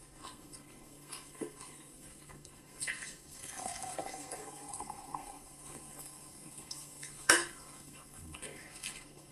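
A drink poured from a can into a clear cup, the liquid running with a steady tone for about a second and a half, with a click just before it. Scattered light clicks of a fork against a bowl, and one sharp knock on the table near the end, the loudest sound.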